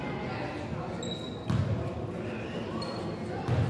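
Basketball bouncing a few times on a hardwood gym floor, in a large gym with voices in the background.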